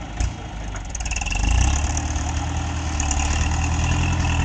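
An old John Deere tractor's engine running while it works a hydraulic grab loader lifting a bundle of sugarcane. A brief knock comes just under half a second in, and about a second in the engine gets louder, with a higher whine over it, and holds steady as the load is lifted.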